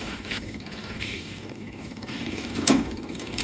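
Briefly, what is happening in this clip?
Fuel pump running faintly as it primes the fuel line on a John Deere 420 garden tractor: a steady low hum.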